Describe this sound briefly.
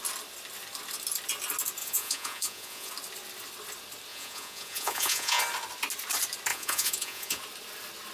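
Irregular small clicks and taps from hands working wires and ring terminals in an electric motor's metal terminal box.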